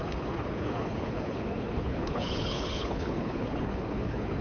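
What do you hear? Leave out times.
Steady rushing noise of surf and wind at the shore.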